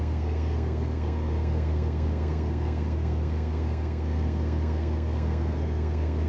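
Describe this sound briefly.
Large band sawmill running steadily: a loud, even machine hum with a deep drone that holds the same pitch throughout.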